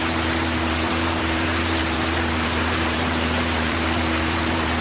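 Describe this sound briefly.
Cessna 172's piston engine and propeller in flight, a loud steady drone that does not change in pitch.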